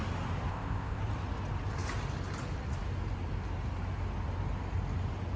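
Steady city street traffic noise: a continuous wash of passing vehicles with a low hum underneath.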